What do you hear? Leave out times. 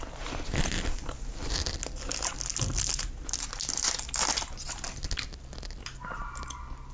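A person chewing a crunchy snack close to the microphone, with irregular crunches.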